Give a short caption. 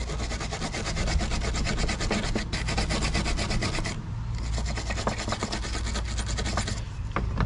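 Small hand wire brush scrubbing rapidly back and forth on a grimy metal brake cable fitting, scraping off dirt and rust.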